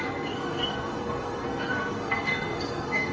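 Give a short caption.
Ambient soundscape.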